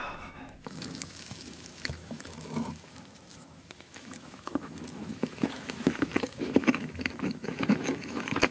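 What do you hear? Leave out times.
Close-miked eating sounds: a man chewing a forkful of jam-filled Victoria sponge cake, with wet mouth clicks and smacks.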